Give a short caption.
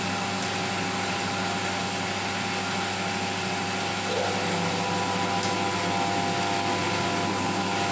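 Miele W 425 front-loading washing machine coming down from a spin.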